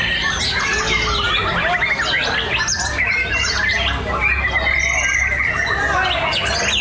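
Many caged white-rumped shamas (murai batu) singing at once in contest, a dense, loud, unbroken tangle of overlapping whistles, sweeping notes and rapid warbled phrases.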